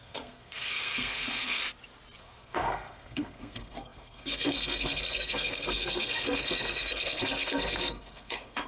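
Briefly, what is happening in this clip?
Stiff brush scrubbing an aluminium two-stroke engine case half in quick rubbing strokes, with long steady hisses of aerosol degreaser being sprayed onto it in between, cleaning oil and grime out of a crack before it is welded.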